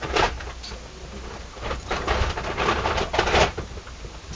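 Rustling and handling noise from things being moved about, a short burst about half a second in and a longer stretch of rustling from about two seconds in, over a steady low hum.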